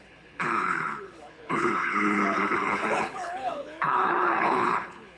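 Harsh guttural screams into a PA microphone: three loud, rough bursts with short gaps between them, the kind of vocal check a heavy band's singer gives before a set.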